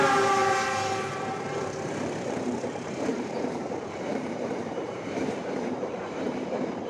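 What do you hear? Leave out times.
A level-crossing warning signal sounds in two alternating tones.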